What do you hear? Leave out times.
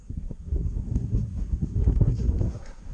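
Wind buffeting the microphone: an uneven low rumble that swells and drops, with scattered light knocks and rustles.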